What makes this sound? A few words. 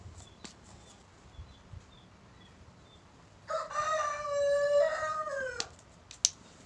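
rooster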